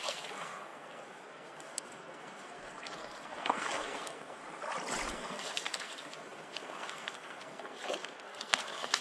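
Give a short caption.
A hooked Arctic grayling splashing at the surface of shallow river water, in irregular surges over the steady wash of the current.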